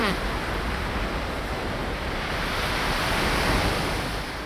Rottingdean, The City of Brighton and Hove, Royaume-Uni - BINAURAL Sea on the Undercliff Walk
BINAURAL RECORDING (have to listen with headphones!!)
Cycling and skating along the sea, beside cliffs!
Brighton, The City of Brighton and Hove, UK, 9 August 2013, 16:33